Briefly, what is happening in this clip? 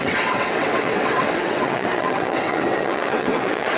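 Pere Marquette 1225, a 2-8-4 Berkshire steam locomotive, blowing its chime whistle in the grade-crossing pattern: long, long, short, long. From the short blast on.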